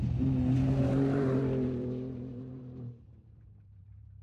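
Ford Raptor's twin-turbo 3.5 L EcoBoost V6 running hard off-road, holding a steady note under a rushing noise that peaks about a second in, then dropping away to a much quieter engine sound after about three seconds.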